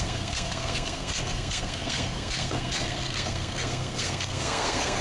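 Baitcasting reel being cranked to reel in a spinnerbait, giving a steady run of light clicks, about two or three a second. A short rushing noise near the end.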